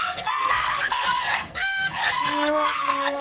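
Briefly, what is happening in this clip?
Shrill screaming and laughing from a group of children, high-pitched and continuous.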